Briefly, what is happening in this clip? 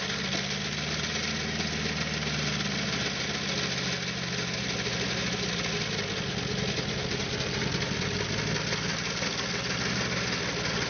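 Compact tractor's engine running steadily under load while driving a rear-mounted rotivator through dry soil, with a continuous churning noise over the engine. The engine's pitch wavers slightly as the load changes.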